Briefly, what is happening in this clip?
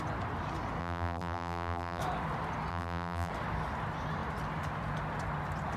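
Steady outdoor background noise with indistinct, distant voices, and no single clear event.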